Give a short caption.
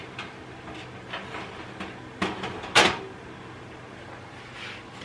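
Metal wire oven rack clattering and clinking against the oven's rails as it is slid in and adjusted.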